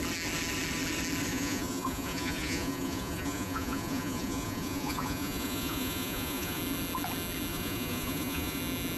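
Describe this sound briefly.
Handheld electric nail drill (e-file) with a fine bit running steadily against a big toenail, with a few light clicks along the way.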